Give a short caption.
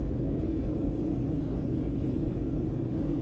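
Steady cabin roar of a Boeing 737-700 in flight, heard from a window seat over the wing: the low rumble of its CFM56 engines and the rushing air.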